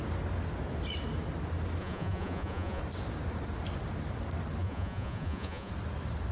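Outdoor background: a steady low rumble with two brief high chirps, one about half a second in and one near the end.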